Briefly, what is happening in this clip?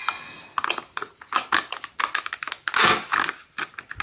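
Thin plastic seal on a tub being cut with a serrated knife and peeled back: irregular crinkling, crackling, tapping and tearing of plastic.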